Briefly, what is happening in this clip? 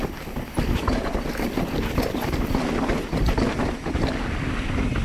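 Kavenz VHP16 mountain bike ridden along a dirt singletrack: tyres rolling over dirt, rocks and leaves, with the bike rattling and clicking over bumps and wind on the microphone.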